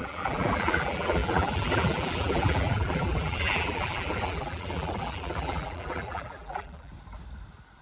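Limited-express electric train passing at high speed: a rushing rumble of wheels on rail with air rush, loudest about three seconds in as the cars go by close and fading as the train moves away.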